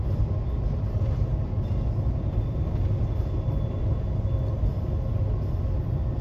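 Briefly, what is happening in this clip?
Steady low rumble of a semi-truck's engine and tyres cruising down the highway, heard from inside the cab, with a faint steady hum above it.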